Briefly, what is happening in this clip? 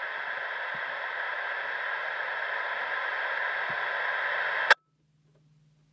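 Railroad radio scanner hissing with open static between transmissions.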